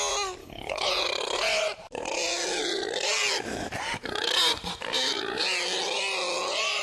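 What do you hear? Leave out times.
Domestic pig grunting, in a near-continuous run of loud, wavering pitched calls with a few short breaks.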